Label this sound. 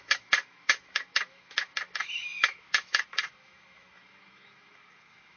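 knife chopping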